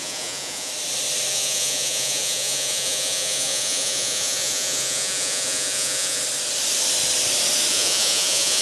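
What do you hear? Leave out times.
Pressure-washer lance spraying a jet of water onto a car's bodywork to rinse off foam.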